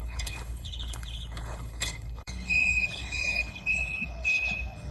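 Bird calling: in the second half, a run of about four clear, steady whistled notes, each about half a second long, over a low rumble.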